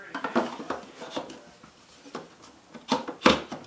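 Plastic refrigerator shelf being fitted back into place: a string of light clicks and knocks as it is handled and seated, with two louder knocks a little after three seconds in.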